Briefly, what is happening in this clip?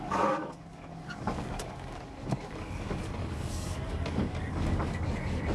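Cab interior of a lowered electric mini truck driving: steady rumble of tyres and road with a few sharp knocks, and no engine note. The tyres are rubbing against the fenders, the sign that the truck now sits too low for its tyres.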